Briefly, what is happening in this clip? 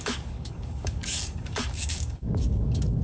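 Irregular light metallic clicks and clinks of a small hand wrench working the bolts of a fuel injector installer tool on the engine.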